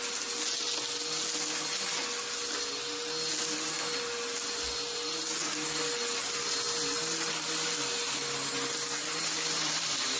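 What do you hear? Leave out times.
Bissell PowerForce Helix upright vacuum cleaner running steadily on shag rugs. Its motor gives a constant whine over a lower hum that wavers up and down in pitch.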